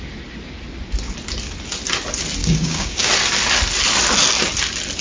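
Clear plastic wrapping crinkling as it is handled. It is faint at first, begins about a second in, and grows louder in the second half.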